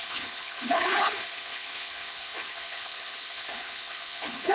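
Bacon frying in a pan on the stove, a steady sizzling hiss. A short voice sound rises in pitch about a second in.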